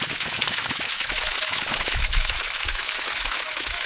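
Water gushing from an open PVC pipe outlet and splashing onto bare soil: a steady rush, with a brief low rumble about two seconds in.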